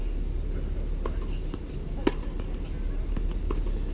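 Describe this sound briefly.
Tennis rally on a hard court.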